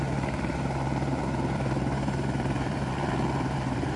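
An AS350-type light turbine helicopter running on the pad with its rotor turning: a steady, loud drone with a low hum under the rush of the turbine and blades.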